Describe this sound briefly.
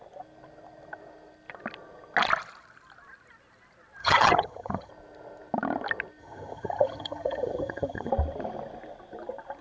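Sea water sloshing, gurgling and splashing around an action camera's waterproof housing as it moves between the surface and just underwater.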